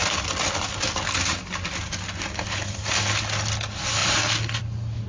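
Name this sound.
paper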